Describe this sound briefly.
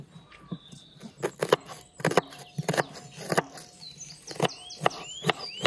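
Food-prep clicks and knocks of a spoon against a glass bowl and a knife on a wooden chopping board. A small bird sings several short runs of quick falling notes.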